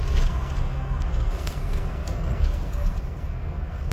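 Road and engine noise inside a moving car's cabin: a steady low rumble from an automatic car driving slowly in traffic.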